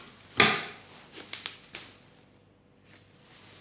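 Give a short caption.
Bubble-wrapped glass pot lids and cookware being handled.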